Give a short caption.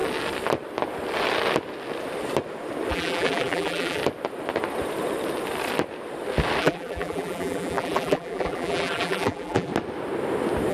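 Fireworks display.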